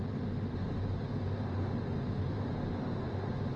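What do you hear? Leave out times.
Steady, loud rush of airflow around the LS4 glider's canopy and cockpit in flight, an even low-pitched noise that does not change.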